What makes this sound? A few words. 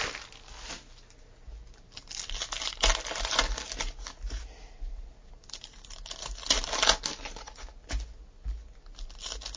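foil wrapper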